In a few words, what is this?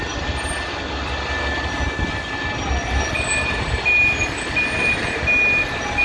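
bus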